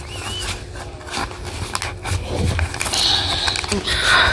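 Baseball cards being slid into the pockets of a plastic binder page: light scratchy crinkling of the plastic sleeve with a few soft clicks, the scraping growing louder in the last second and a half.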